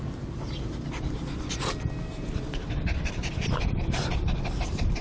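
Small dog panting in quick, rapid breaths close by.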